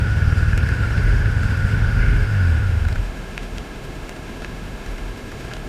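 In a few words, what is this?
snowmobile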